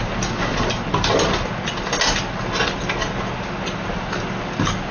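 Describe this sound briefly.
Scattered clicks and taps of chopsticks working shrimp on an electric grill plate, along with eating noises, over a low steady hum.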